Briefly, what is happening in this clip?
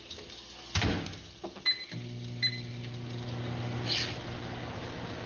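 Handling noise from a handheld phone being moved about: scattered knocks and clicks.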